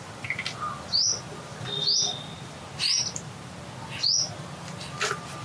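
A small bird chirping faintly: short, high, upward-rising chirps, about one a second, over near silence.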